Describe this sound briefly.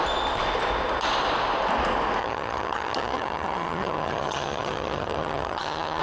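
Table tennis balls clicking off the table and off rubber bats in a steady run of quick, sharp clicks. The balls are fed by a table tennis ball robot.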